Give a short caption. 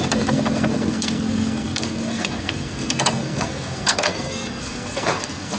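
A steady mechanical hum.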